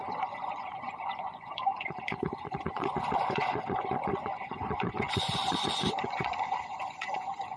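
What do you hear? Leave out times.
Scuba diver breathing through a regulator underwater.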